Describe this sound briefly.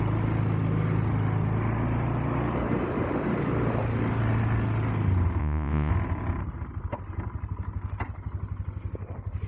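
Polaris 500 ATV engine running while the quad is driven over muddy ground.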